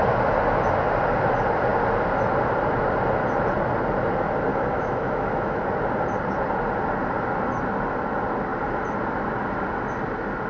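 Freight train rolling away along the track, a steady rumble of wheels on rails slowly fading as it recedes. The sound cuts off abruptly near the end.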